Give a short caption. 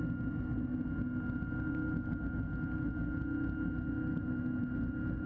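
Underwater diver propulsion vehicle (scooter) heard through the water.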